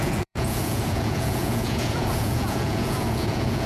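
Steady mechanical din of a sock-boarding machine and the surrounding factory machinery running, with no clear rhythm; the sound cuts out completely for an instant about half a second in.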